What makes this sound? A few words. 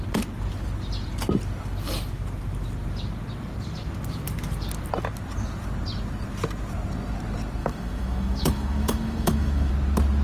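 hatchet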